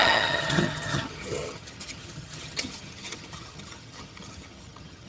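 A deck of tarot cards being handled: a short burst of card shuffling noise in the first second or so, a few light clicks, then faint handling that fades almost to silence.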